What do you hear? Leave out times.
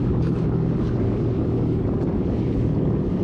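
The three-cylinder four-stroke TR-1 engine of a 2022 Yamaha EX Sport WaveRunner runs steadily at low, no-wake speed.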